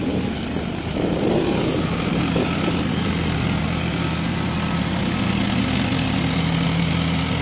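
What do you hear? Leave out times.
Farm tractor's diesel engine running steadily under load as it pulls a rotavator through a flooded rice paddy, puddling the mud. A low, even engine hum with a hiss above it that swells and fades a little as the tractor moves.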